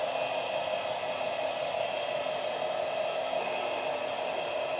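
Electric hydraulic pump of a 1/14 scale RC mobile crane running with a steady whir while the telescopic boom section retracts.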